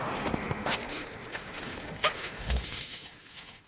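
Heavy metal chain dog leash clinking and rattling in irregular jingles. A passing car's road noise fades out early on.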